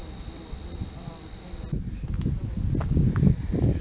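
Insects in the field grass trilling steadily in a thin, high tone, over a low rumble.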